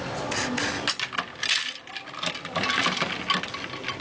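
Quick run of light clinks and clicks of glassware: glasses, bottles and ice cubes being handled on a table.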